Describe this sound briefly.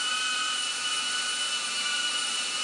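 DJI Avata quadcopter hovering on AFOIS low-noise propellers: a steady high propeller-and-motor whine made of several held tones over a hiss, shifting slightly in pitch a few times.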